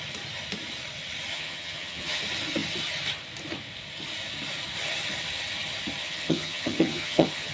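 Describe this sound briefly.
Sliced bitter melon stir-frying in a pan: a steady sizzle, with a spatula scraping and knocking against the pan as it is stirred.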